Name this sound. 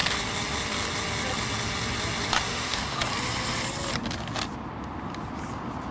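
cordless drill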